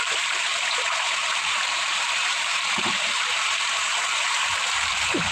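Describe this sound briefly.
Masala-coated fish steaks shallow-frying in hot oil in an aluminium pan: a steady sizzle with a few sharp pops.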